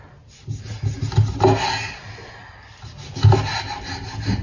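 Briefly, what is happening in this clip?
Kitchen knife slicing cherry tomatoes on a wooden cutting board, the blade scraping and knocking against the wood in several separate strokes.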